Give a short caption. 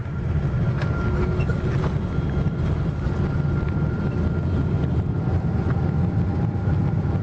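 Cabin noise of a Boeing 777-200 heard from a seat over the wing as the airliner rolls along the runway after landing: a steady low rumble from the engines and wheels.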